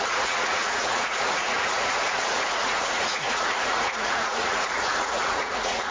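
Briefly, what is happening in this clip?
Audience applauding: a few scattered claps.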